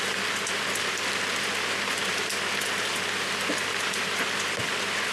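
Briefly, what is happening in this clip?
Heavy rain falling steadily, a dense even hiss, with a handful of louder single drop hits close by. A faint steady low hum runs underneath.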